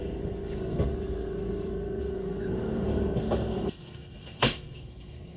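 Steady electric hum of a Keihan 10000-series commuter train standing at the platform, with a few held tones. It cuts off suddenly about four seconds in, leaving a fainter hum, and a single sharp click follows shortly after.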